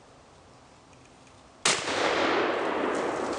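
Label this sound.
gunshot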